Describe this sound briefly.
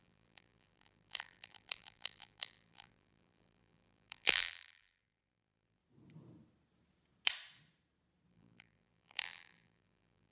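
Heckler & Koch P7 M13 pistol being worked by hand.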